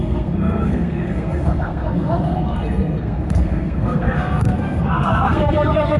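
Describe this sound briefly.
Players shouting and calling to each other during a five-a-side football game.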